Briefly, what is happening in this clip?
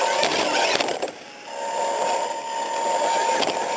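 Electric motors and gearboxes of radio-controlled rock crawlers whining steadily under throttle, with the pitch shifting as the trucks speed up and slow.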